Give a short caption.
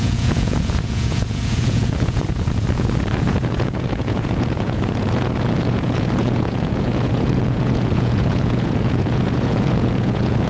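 Motor hum of a radio-controlled FPV aircraft, picked up by its onboard camera, buried in heavy wind rush over the microphone.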